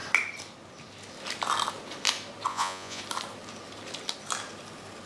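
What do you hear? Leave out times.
Masking tape being peeled off an engine casing and crumpled in gloved hands: a series of short, irregular tearing and crackling sounds, some with a brief squeak.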